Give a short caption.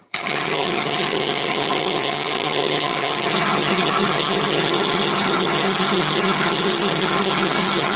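Electric food processor running, its blade beating eggs into creamed butter and sugar.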